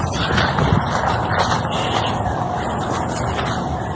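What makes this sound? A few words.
footsteps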